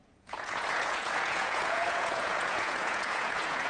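Audience applauding, breaking out suddenly about half a second in and holding steady.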